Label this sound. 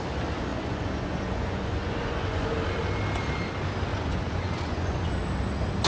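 street traffic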